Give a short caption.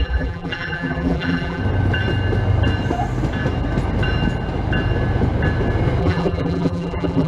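MBTA commuter rail train rolling past a station platform: a steady rumble of coaches with wheel clatter on the rails.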